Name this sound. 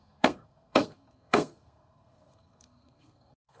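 wood chopping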